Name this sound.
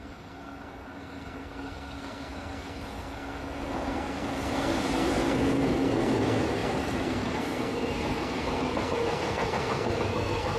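freight train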